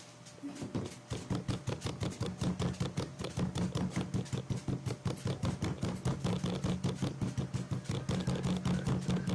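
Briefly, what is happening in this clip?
A glass jar worked quickly back and forth over a plastic bag of Cremeo chocolate sandwich cookies on a tabletop, crushing them into fine crumbs.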